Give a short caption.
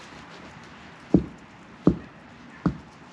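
Footsteps crunching on packed, icy snow, with scattered sharp crunches and knocks. The loudest come in a run of three and, later, one or two more.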